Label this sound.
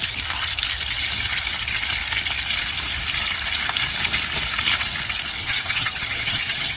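pouring water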